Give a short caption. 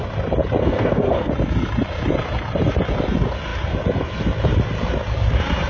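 T129 ATAK attack helicopter flying overhead: the four-blade main rotor and twin turboshaft engines, a steady low rumble with uneven thumps.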